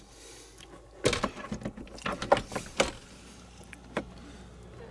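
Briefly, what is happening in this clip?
Clicks, knocks and creaks of handling and movement.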